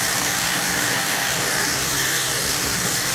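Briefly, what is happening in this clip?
Two Makita cordless impact drivers, one 40-volt and one 18-volt, running together under load as they bore 25 mm wood drill bits into wood.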